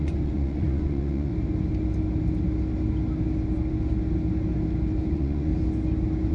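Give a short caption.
Cabin noise inside a Boeing 767-300ER taxiing: a steady engine drone with a low rumble beneath.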